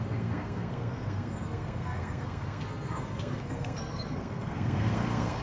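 Street traffic: a vehicle's engine rumbles steadily as it passes close by, with scattered voices in the background.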